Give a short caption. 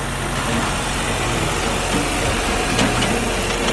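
Tractor engine running steadily, with a few scattered knocks and clanks from the working machine.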